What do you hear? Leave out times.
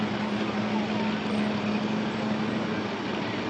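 A slow-moving parade vehicle's engine running steadily, with a constant low hum over street noise.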